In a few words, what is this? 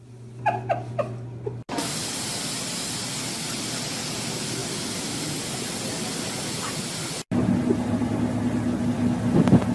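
water spray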